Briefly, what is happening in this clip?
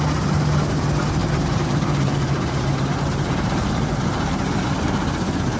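Fiatagri 3350 combine harvester running as it harvests triticale.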